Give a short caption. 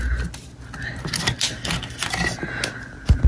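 Scattered light clicks and taps of hands handling glass storage jars with bamboo lids, pressing a peel-and-stick label holder onto one jar.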